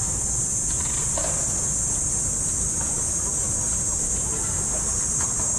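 Insects droning in a steady high-pitched chorus over a low, steady rumble, with a few faint taps.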